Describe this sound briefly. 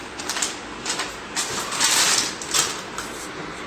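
A foil packet of instant tea premix rustling and crinkling as it is handled.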